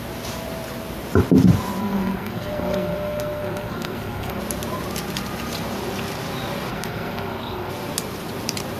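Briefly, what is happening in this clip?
Paper strips handled and woven by hand, with faint scattered ticks and rustles.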